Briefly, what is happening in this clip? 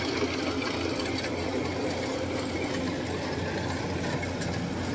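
Kubota DC-series rice combine harvester running steadily at close range, its diesel engine humming under the whir of the cutter and threshing gear as it harvests standing rice.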